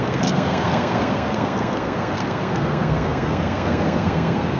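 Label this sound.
traffic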